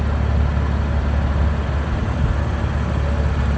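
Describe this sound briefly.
The BMW M3's 3.0-litre twin-turbocharged inline-six idling steadily, a low, even drone.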